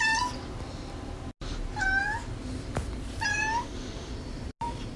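A young black-and-white tuxedo cat meowing three times, in short, high-pitched meows about one to two seconds apart.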